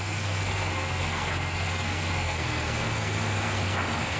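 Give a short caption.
Sawmill's vertical band saw and its drive motors running steadily, a continuous mechanical hum and whine.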